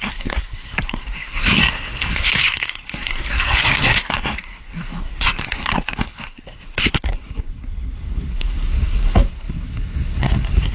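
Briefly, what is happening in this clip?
Sea water splashing and churning over a parasailer dragged through the water behind a tow boat, heard as rapid crackling splashes.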